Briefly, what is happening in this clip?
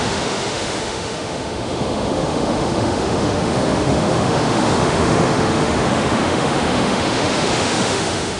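Ocean waves breaking on a beach.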